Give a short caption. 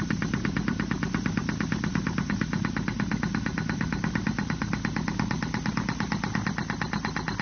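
Pneumatic soil-piercing mole (a 'raket') hammering rapidly as it drives a horizontal bore through the ground for conduit.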